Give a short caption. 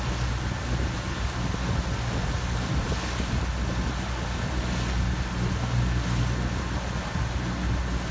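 Motorboat engine running steadily at low speed as a low drone, with water washing along the hull and some wind on the microphone.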